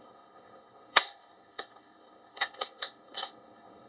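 An air rifle of about 11 ft-lb firing a pellet: one sharp shot a little over a second in, then five quieter clicks over the next two and a half seconds.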